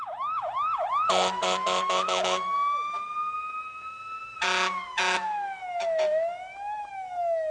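Siren sound with a fast yelp of about four sweeps a second. It is broken by a quick run of short blasts, then slides into slow rising and falling wails with two more blasts midway.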